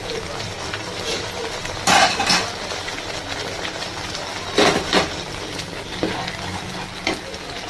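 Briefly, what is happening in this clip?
Wooden spatula stirring and scraping thick tomato masala gravy in a nonstick pan, knocking against the pan now and then.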